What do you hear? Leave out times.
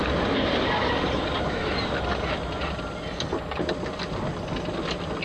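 Steady road and engine noise of a vehicle driving on a wet road, with tyre hiss and a low rumble.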